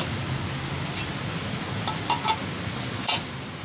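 Metal gear being fitted onto its shaft in an Ape auto gearbox's aluminium casing: a few light metallic clicks, then one sharp, ringing metal clink about three seconds in.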